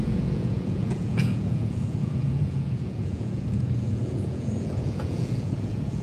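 Steady low rumble of a car's engine and tyres on the road, heard from inside the cabin while driving in slow traffic.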